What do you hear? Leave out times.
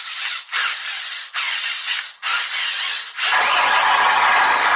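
Steering servos of an HG P803A 8x8 RC truck whirring in four short back-and-forth bursts as the steering is worked.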